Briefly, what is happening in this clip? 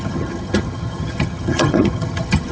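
Pump pliers working the metal coupling nut of a faucet supply hose loose from the angle stop valve: a string of irregular light metal clicks and taps as the jaws grip, slip and turn the nut.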